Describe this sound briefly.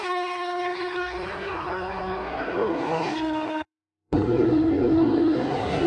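Matra 670 race car's V12 engine running hard, its high-pitched note climbing and dropping several times as it drives through the corners.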